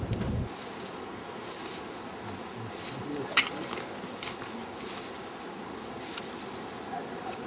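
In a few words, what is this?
digging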